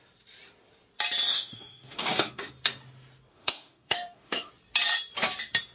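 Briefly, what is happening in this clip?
Metal clinks and knocks, many with a brief ringing, as steel gas burner tubes of a Burnham Independence steam boiler are pulled from the burner tray and handled.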